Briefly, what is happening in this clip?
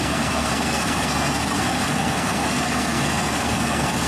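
4YL-5 combine harvester running under load while cutting and threshing sorghum: a steady, loud drone of its 160-horsepower Yuchai diesel engine and threshing machinery.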